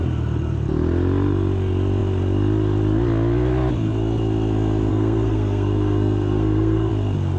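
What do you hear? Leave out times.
Honda CRF150F trail bike's single-cylinder four-stroke engine running under way on a dirt track, its pitch climbing as it accelerates and dropping back at each gear change, several times over.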